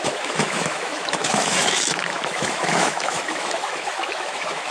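Stream water running and splashing, with irregular small splashes and a louder stretch of splashing about one and a half to two seconds in.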